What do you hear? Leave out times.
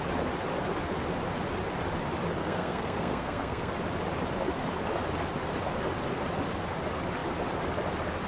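Steady rushing of running water, like a waterfall or stream, an even hiss with no changes.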